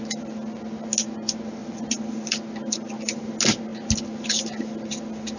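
Trading cards being handled and flipped through: faint, scattered light clicks and flicks of card edges, with one sharper tap a little before three and a half seconds in, over a faint steady hum.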